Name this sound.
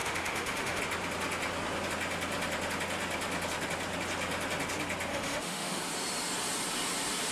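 steam locomotive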